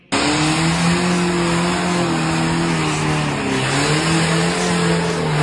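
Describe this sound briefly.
Engine of a small lifted 4x4 on oversized tyres running at steady high revs as it climbs over rough ground, its pitch wavering slightly.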